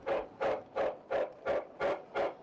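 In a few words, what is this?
model train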